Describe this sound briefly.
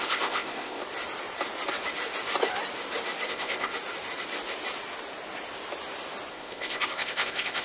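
A hand rubbing and scrubbing the top of a stove.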